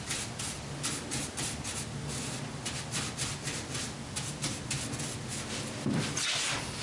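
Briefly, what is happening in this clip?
A paintbrush stroking paint onto the wooden arm rail of a Windsor chair, bristles rubbing quickly back and forth over the wood.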